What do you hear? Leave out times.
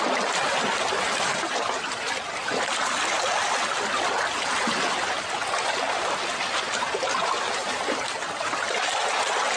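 Soft running water.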